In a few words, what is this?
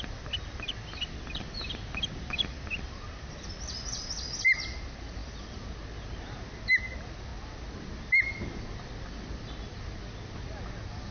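osprey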